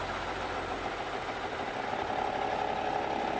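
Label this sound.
truck engine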